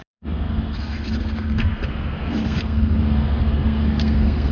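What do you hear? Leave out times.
A steady low hum of workshop background noise with a few faint clicks and taps of metal, as channel-lock pliers snug a threaded piece into a power steering control valve sleeve.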